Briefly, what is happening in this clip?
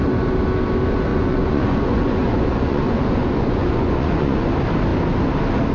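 Motorcycle engine running at a steady cruising speed under heavy wind rush on the microphone.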